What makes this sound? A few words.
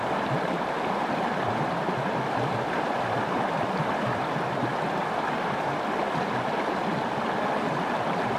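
river rapids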